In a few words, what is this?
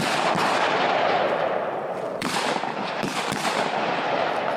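rifle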